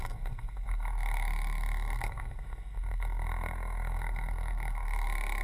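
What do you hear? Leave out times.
Jeep Scrambler engine running steadily as the Jeep creeps forward over rock to a creek crossing, picked up by a camera on its hood, with the creek's rapids rushing alongside.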